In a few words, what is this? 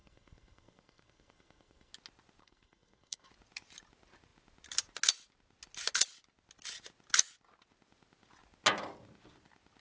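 rifle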